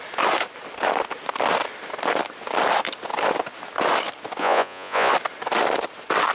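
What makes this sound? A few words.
footsteps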